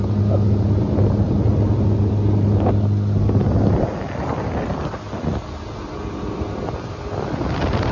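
Small skiff's outboard motor running at speed over flat water: a steady low drone with wind buffeting the microphone. About three and a half seconds in, the engine note gives way to rushing wind and water noise.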